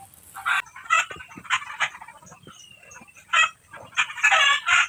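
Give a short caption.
Chickens clucking in short, irregular calls.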